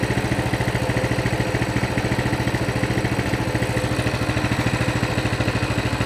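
Coleman CT200 mini bike's small single-cylinder engine idling steadily at about 1600 rpm, with an even, rapid firing beat. It idles low with the throttle return spring off, since that spring was holding the throttle partly open and making the idle too high.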